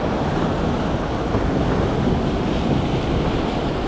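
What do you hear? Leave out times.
Sea surf breaking and washing over shoreline rocks in a steady rush, with wind buffeting the microphone.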